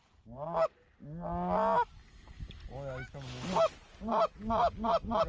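Short reed goose calls blown to mimic Canada geese: single honks, a longer drawn-out call about one and a half seconds in, then a quick run of short honks near the end.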